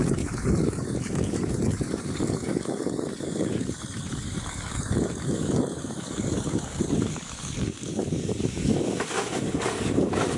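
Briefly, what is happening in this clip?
Water rushing and splashing out of the outlet pipe of a compressed-air borewell pump, a continuous noisy rush that surges unevenly.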